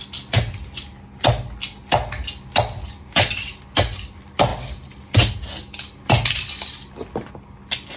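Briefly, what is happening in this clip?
Stiletto heels striking a tiled floor and crushing small toy cars underfoot.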